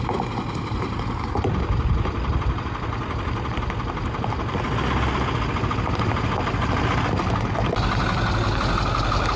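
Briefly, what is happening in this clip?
Ford F-450 dually pickup's engine running as the truck drives slowly around a gravel lot, with scattered crunching clicks.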